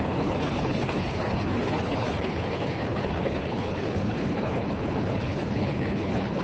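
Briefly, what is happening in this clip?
Freight train of open-top hopper cars rolling past at close range: a steady, loud noise of steel wheels running on the rails.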